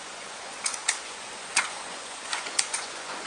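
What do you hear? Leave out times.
Soldering on a circuit board.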